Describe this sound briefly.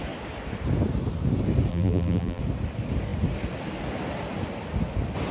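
Sea waves breaking and washing up the shore, with wind buffeting the microphone in gusts.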